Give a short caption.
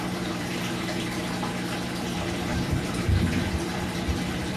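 Heavy rain pouring steadily.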